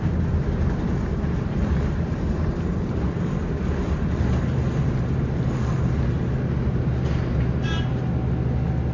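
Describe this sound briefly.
Interior sound of an Orion VII EPA10 city bus under way: the engine and drivetrain run steadily with road noise.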